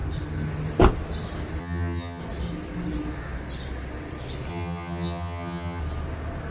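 A car door, the 2019 Proton Saga's, shut once with a sharp thump about half a second in, over a steady low hum. Small birds chirp repeatedly in the background.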